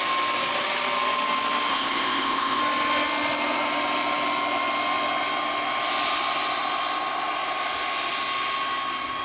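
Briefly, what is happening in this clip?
Turbine-powered RC scale model helicopter, a Sikorsky S-64 Skycrane, flying past: a steady high turbine whine with hissing exhaust and rotor noise.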